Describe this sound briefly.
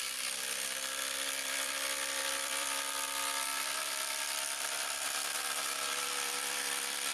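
A 24-volt brushless cordless impact driver running flat out on high and hammering a long screw into wood, its pitch slowly sagging.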